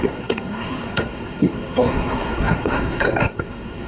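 Irregular light clinks and clicks of small metal cooking utensils being handled and knocked together, with a quick cluster of rattles a little past three seconds in.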